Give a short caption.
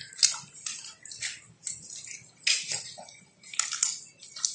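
Puppies suckling at a nursing mother dog: irregular smacking and sucking clicks.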